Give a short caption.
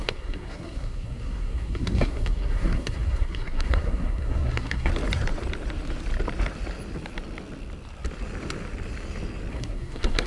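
Mountain bike descending a rooty, rocky dirt trail at speed: tyres rolling over dirt and roots, with many sharp clicks and rattles from the bike, over a steady low rumble.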